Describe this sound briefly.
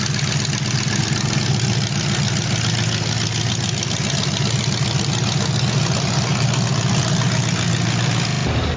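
Austin-bodied gasser hot rod's engine idling loudly and steadily, with a few small rises in revs.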